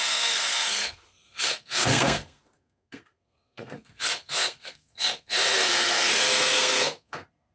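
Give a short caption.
Cordless DeWalt drill-driver driving screws into a pine rail.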